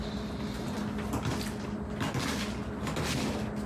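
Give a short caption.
Dried pretzels being picked off a food dehydrator's mesh tray and dropped into a kraft paper pouch: irregular light clicks and paper rustles, one at a time, over a steady low hum.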